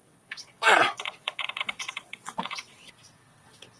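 A man's short cry about a second in, followed by a fast run of short, clipped vocal sounds lasting about a second and a half.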